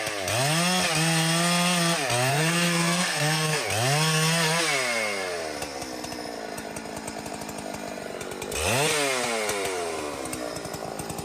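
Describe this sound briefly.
Large two-stroke Husqvarna chainsaw running at high revs.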